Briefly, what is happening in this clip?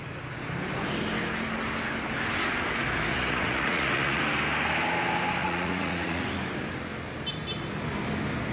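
Buses sounding multi-tone Basuri 'telolet' horns, held tones stepping up and down in pitch like a tune, over bus engine and traffic noise.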